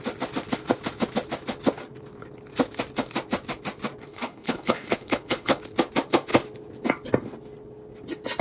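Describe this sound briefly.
Chef's knife slicing green onions on a wooden cutting board.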